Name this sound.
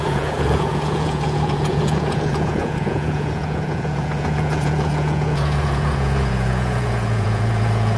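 bulldozer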